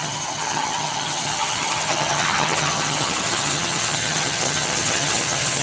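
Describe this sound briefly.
Large-scale garden-railway model steam locomotive hauling passenger carriages along the track, its wheels running on the rails.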